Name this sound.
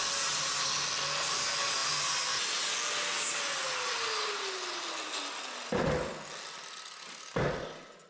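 angle grinder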